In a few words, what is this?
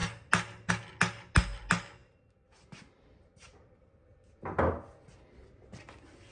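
drill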